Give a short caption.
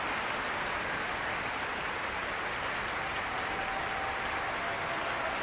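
A large concert-hall audience applauding in a steady, continuous ovation, with many hands clapping at once.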